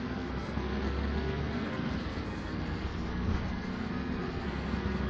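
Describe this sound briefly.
Karosa B931 city bus under way, heard from inside: the Renault MIHR diesel engine and ZF automatic gearbox running, with a whine that rises slowly in pitch.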